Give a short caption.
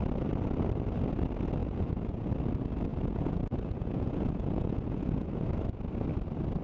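Motorcycle riding at a steady cruising speed, heard from a helmet-mounted camera: wind rushing over the microphone, with engine and road noise beneath it.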